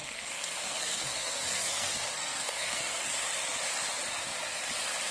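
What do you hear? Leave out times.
Rice-flour nokshi pitha deep-frying in hot oil: a steady, dense sizzle.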